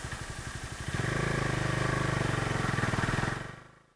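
Bajaj Dominar 250's single-cylinder engine idling with an even pulse, then about a second in it gets louder with a steady note as the bike pulls away. The sound fades out near the end.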